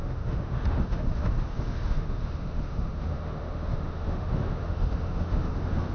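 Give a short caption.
Motorcycle engine running steadily at riding speed, heard from on board, with wind buffeting the microphone.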